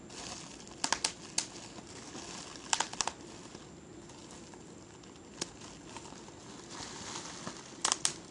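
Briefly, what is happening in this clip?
Bubble wrap being squeezed and crumpled by hand.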